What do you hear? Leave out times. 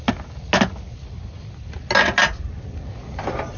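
Scattered sharp clicks and light knocks of small objects being handled.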